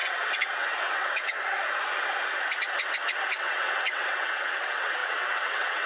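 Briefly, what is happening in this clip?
Propane forge burner running with a steady hiss.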